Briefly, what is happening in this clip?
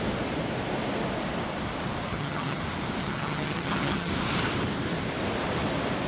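Ocean surf.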